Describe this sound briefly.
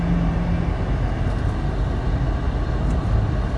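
Steady low rumble of vehicles and road traffic.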